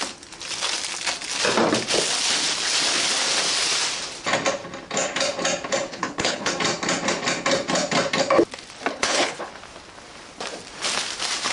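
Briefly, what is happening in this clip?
Plastic bubble-wrap packaging crinkling and rustling as it is pulled off by hand.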